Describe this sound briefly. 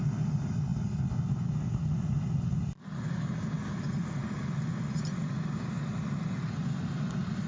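Homemade propane forge running, its burner giving a steady low roar.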